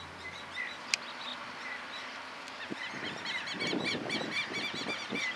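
Small birds chirping in a busy chorus of short up-and-down notes that thickens about two and a half seconds in. A single sharp click about a second in, and a low rumble building near the end.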